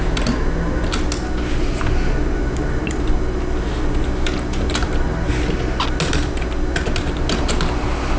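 Typing on a computer keyboard: faint, irregular key clicks, some in quick clusters and with short gaps between them, as a number is entered.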